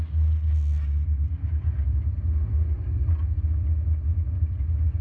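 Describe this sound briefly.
Race car engine heard through a hood-mounted camera, running loudly and steadily as the car laps an oval track.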